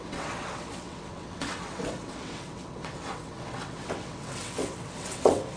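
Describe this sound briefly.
Hands kneading raw ground meat and soaked bulgur for kibbeh in a large round metal pan, heard as irregular knocks and clanks of the pan, about a dozen.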